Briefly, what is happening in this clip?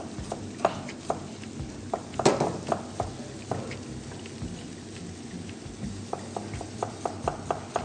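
Chicken pieces frying with garlic and spices in oil in a wok: a steady sizzle dotted with frequent sharp crackles and clicks.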